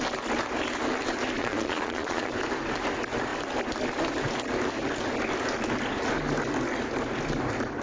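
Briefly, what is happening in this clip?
Audience applauding.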